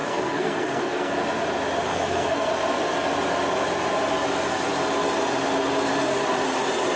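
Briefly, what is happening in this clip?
Diesel engine of a medium Hino truck running steadily under load as it takes the hairpin, slowly growing louder as it comes closer.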